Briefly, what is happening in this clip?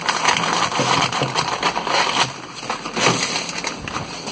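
Plastic mailing bag crinkling and rustling as it is cut open with scissors and the foam-wrapped item inside is handled, with a few sharp clicks along the way.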